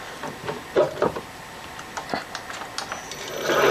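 A few light clicks and knocks, the loudest about a second in. Near the end a milling machine's spindle motor starts and comes up to a steady running hum with a faint whine.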